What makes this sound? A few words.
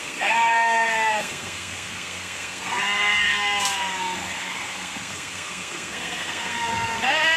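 sheep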